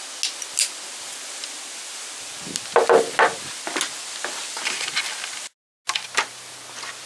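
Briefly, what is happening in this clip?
Small clicks of a Heritage Rough Rider rimfire revolver being handled and its cylinder loaded.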